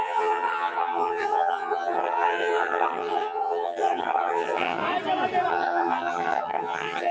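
A crowd of men shouting over one another, loud and without a break.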